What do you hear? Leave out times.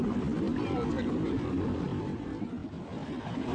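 Hot tub jets churning the water close to the microphone, a loud, steady rushing and bubbling.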